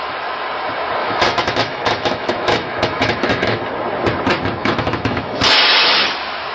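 Automatic gunfire, many shots in quick irregular bursts, over a steady rush of noise. A loud rush of noise lasting about half a second comes near the end.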